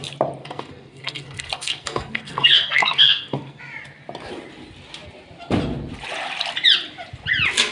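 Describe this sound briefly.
Caged parrots squawking several times, with clinks and knocks of the wire cage and its latch being handled.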